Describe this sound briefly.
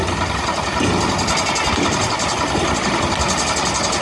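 Tractor diesel engine running steadily at idle while the hydraulic tipping trailer is lowered after unloading sand.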